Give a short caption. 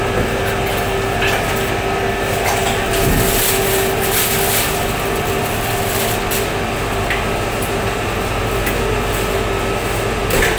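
Butcher-shop work sounds: a steady machine hum with a held tone, over which a knife and a pig carcass being worked on a cutting table give scattered clicks and knocks. A few of the knocks stand out sharply.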